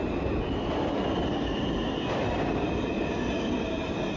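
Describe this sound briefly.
R160 subway train arriving on the station track and braking.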